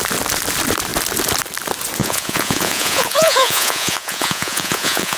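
Heavy rain pattering on the plastic bag wrapped around the camera: a dense, irregular run of sharp taps. About three seconds in comes a short, high, wavering vocal sound.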